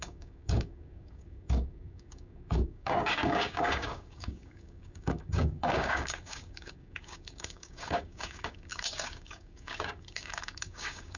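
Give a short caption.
Thick slime being squeezed and pressed in the hands, giving sharp irregular clicking pops and squelches.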